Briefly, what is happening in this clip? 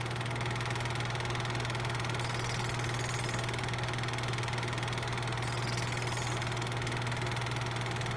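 8mm film projector running: a steady, unchanging low hum with a mechanical whir and no change in pace.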